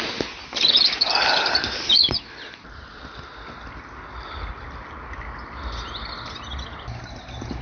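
Footsteps on a path that stop about two seconds in, then small birds chirping faintly over a low steady background.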